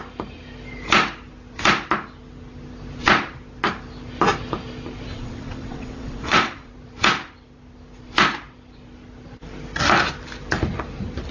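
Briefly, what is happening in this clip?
Kitchen knife chopping onion and yellow capsicum on a plastic cutting board.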